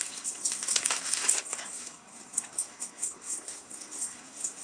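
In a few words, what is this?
cellophane wrapper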